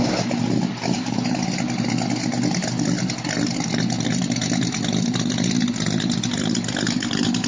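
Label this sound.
car engine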